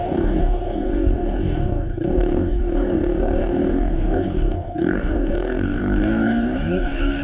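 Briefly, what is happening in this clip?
Kawasaki KX450F motocross bike's single-cylinder four-stroke engine, heard close from the bike itself, revving up hard and dropping back again and again as the rider accelerates, shifts and slows through the turns of a dirt track.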